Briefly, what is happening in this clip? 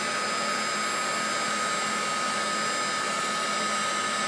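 A small handheld heat gun running: a steady rush of air with a constant high whine from its fan motor.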